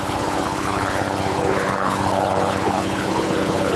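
A steady engine drone with a fast, even pulse.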